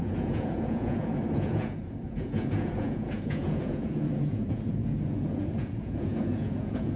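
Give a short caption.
Train running along the rails, heard from on board: a loud, steady rumble of the wheels with scattered clicks, the clickety-clack of the wheels on the track.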